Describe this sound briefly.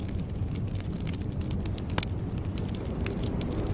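Wood fire crackling in a fireplace: irregular sharp pops and snaps over a low, steady rumble of the burning logs.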